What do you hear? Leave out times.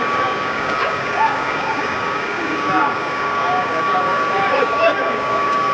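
Youth football match in a large air-supported dome: scattered shouts and calls from players echo around the hall, with an occasional ball kick. Under them runs a steady high hum.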